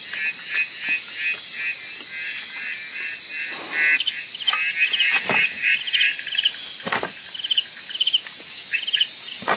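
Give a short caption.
Forest insects and frogs: a steady high-pitched insect drone, with repeated bouts of rapid pulsed chirping calls. Late on come a few sharp clicks or knocks.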